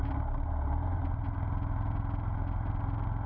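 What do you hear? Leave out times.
Motorcycle engine running under way with steady wind noise.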